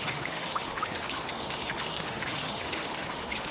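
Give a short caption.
Small, partly frozen stream running under and between ice and snow, a steady trickling flow with many small splashes, recorded through a Rode VideoMic Pro shotgun microphone.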